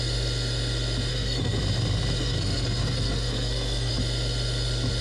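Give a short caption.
Seagate Barracuda 18XL ST318436LW 18 GB SCSI hard drive spinning at 7,200 RPM with a steady ball-bearing whine, its heads seeking in irregular patches of soft chatter as the operating system loads from it at boot.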